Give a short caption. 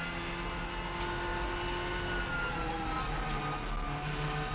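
Subaru S14 WRC rally car's turbocharged flat-four engine at stage speed, heard from inside the car, its pitch stepping and sliding with gear changes and throttle.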